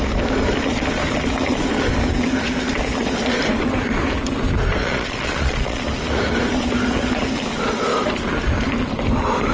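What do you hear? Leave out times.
Mountain bike rolling along a dirt trail: steady tyre and wind noise on the microphone.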